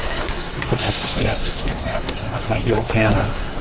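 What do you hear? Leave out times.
A small sailboat in a gale: wind buffeting the microphone and rough seas rushing and breaking around the hull, with knocks and clatter as the boat pitches.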